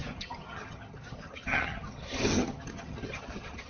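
A man slurping beef noodle soup from a bowl held to his mouth. There are two louder slurps, at about one and a half and two and a half seconds in, with softer eating noises between them.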